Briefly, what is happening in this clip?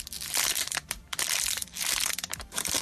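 Clear plastic packaging bag crinkling and crackling as a foam squishy is worked out of it by hand, in several bursts with short breaks.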